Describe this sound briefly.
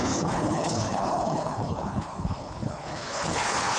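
Bentley Continental Supersports running flat out on ice.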